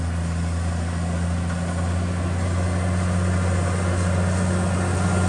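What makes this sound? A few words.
tractor engine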